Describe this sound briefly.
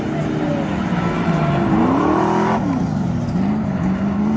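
Several standard saloon speedway cars racing together, their engines rising and falling in pitch as they accelerate down the straights and back off for the corners.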